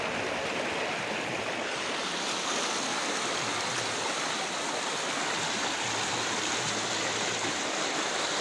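A fast-flowing stream rushing steadily, its water noise loud and even.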